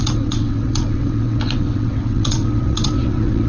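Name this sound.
computer clicks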